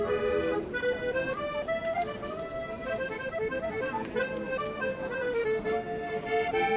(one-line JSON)
{"title": "Cannaregio, Venice, Itálie - Campo San Marcuola", "date": "2016-03-22 17:08:00", "description": "Liturgy in the San Marcuola on Easter and accordeonist in front of the Church", "latitude": "45.44", "longitude": "12.33", "altitude": "3", "timezone": "Europe/Rome"}